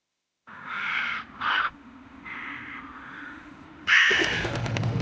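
Crows cawing in a series of harsh calls: two loud caws, two fainter ones, then another loud caw about three and a half seconds in. A low rumble with scattered crackles sets in under the last caw.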